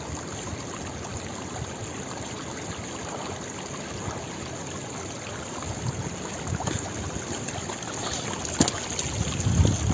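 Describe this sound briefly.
Mountain stream rushing over rocks, a steady wash of water.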